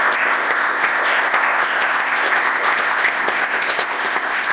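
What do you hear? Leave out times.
Sustained applause from a roomful of people standing and clapping, a steady dense patter of many hands.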